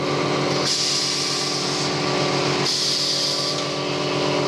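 Semi-automatic thermocol plate making machine running with a steady mechanical hum. Two loud bursts of hissing, each about a second long, come about a second in and again about three seconds in.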